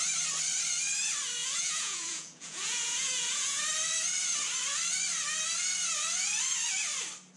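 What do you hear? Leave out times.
Axial Capra 1.9 RC rock crawler's electric motor and gear drivetrain whining as it drives, the pitch rising and falling with the throttle.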